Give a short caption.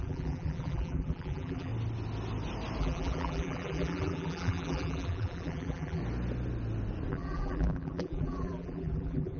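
Wind rushing over the microphone of a bike-mounted camera on a gravel road bike coasting downhill, building louder as speed picks up, with a low drone underneath.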